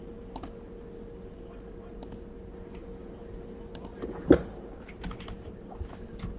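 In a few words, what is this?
computer keyboard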